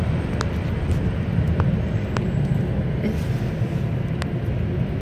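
Steady low rumble of city street ambience with distant traffic, with a few faint clicks spread through it.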